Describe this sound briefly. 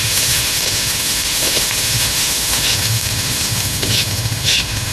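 Sliced onions sizzling in hot oil in a karahi, stirred with a metal spatula that scrapes and knocks against the pan a few times.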